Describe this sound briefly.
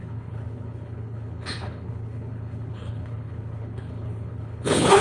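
A 2012 Hyundai minivan engine idling with a steady low hum. Over it come about a dozen short bursts of rushing air, often in pairs, as the throttle is blipped and air is drawn through the uncovered throttle body.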